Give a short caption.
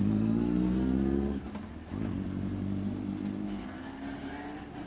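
Honda CB1300 Super Bol d'Or's inline-four with an Akrapovic exhaust pulling away.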